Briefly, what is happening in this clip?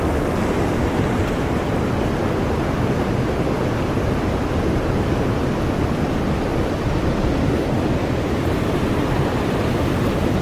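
Mountain stream water rushing steadily.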